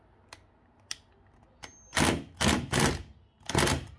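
Ryobi 18-volt impact driver hammering in five short trigger bursts from about halfway in, turning a riv nut tool to draw an M6 rivet nut up tight in the car's roof sheet metal. There are two faint clicks before the first burst.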